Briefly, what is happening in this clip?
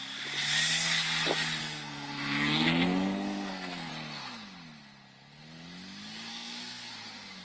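A 1992 Eagle Talon TSi AWD's turbocharged 2.0 L four-cylinder engine revs up and down over and over as the car spins donuts in snow.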